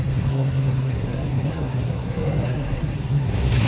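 A car engine idling with a steady low hum.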